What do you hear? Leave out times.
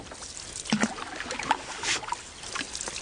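Canoe paddling: irregular paddle strokes splashing, with sharp knocks of the paddle against the canoe.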